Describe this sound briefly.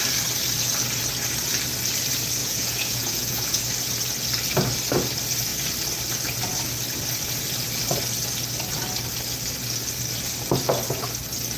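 Battered catfish frying in hot oil in a skillet.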